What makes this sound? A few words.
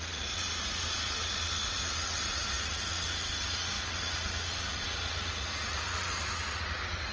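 background noise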